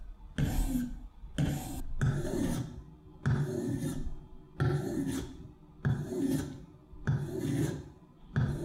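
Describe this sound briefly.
A knife being sharpened.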